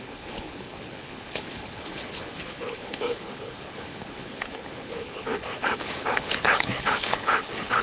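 Golden retriever panting in quick, even breaths, about three a second, starting a little past halfway, over a steady high insect drone.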